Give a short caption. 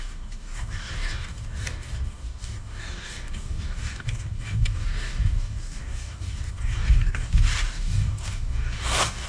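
Handling noise from an e-bike with a chainsaw mounted on it, stood on dry leaf litter: scattered rustles and light clicks over a low, uneven rumble.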